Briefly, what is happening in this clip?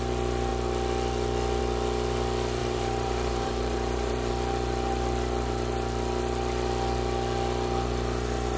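Twin Mercury outboard motors running steadily at low trolling speed: a constant hum that keeps the same pitch throughout.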